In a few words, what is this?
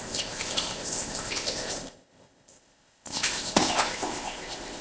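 sink water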